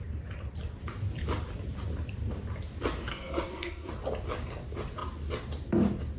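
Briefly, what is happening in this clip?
Close-up eating sounds: chewing and small wet mouth clicks.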